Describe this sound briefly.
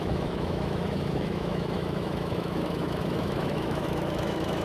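Small motorbike engine running steadily at road speed, heard from a moving motorbike, with road and wind noise. The engine note rises a little in the later part.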